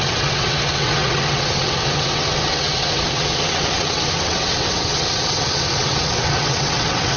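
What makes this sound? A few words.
tractor engine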